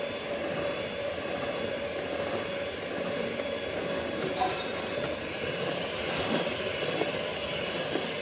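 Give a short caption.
Electric hand mixer running steadily, its twin beaters whisking a thin egg-and-sugar batter in a plastic bowl, kept running while oil is added, with a few light knocks along the way.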